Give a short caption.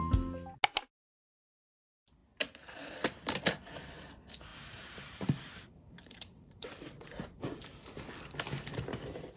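Packaging being handled while a cardboard box is unpacked: bubble wrap crinkling and cardboard rustling in irregular bursts, with a few sharp clicks and tearing sounds.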